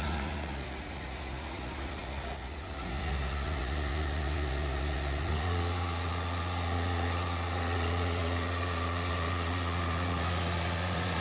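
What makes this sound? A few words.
tractor engine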